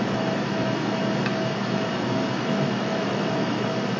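Steady background noise: a constant hiss with a low hum and a faint steady tone underneath, unchanging throughout.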